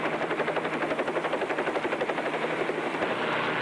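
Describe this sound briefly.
Bell 47 helicopter in flight.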